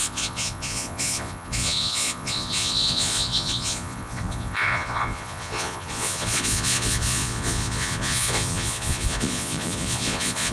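WD-40 aerosol sprayed in short hissing sprays through its straw onto a painted lawnmower deck, then a cloth rag rubbed back and forth over the oiled deck. A single sharp knock comes about four and a half seconds in.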